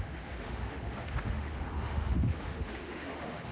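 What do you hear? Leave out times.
Outdoor ambience with a steady low wind rumble on the microphone and faint voices of people in the distance.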